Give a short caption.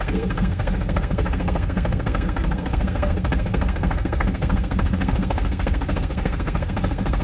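Brienz Rothorn Bahn rack-railway train running uphill, heard from inside an open carriage: a steady low rumble with continuous fast rattling of the cars on the cog track.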